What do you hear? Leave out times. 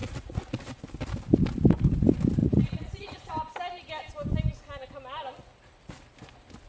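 Hoofbeats of a horse trotting and cantering on grass while being lunged in a circle, with irregular dull thumps.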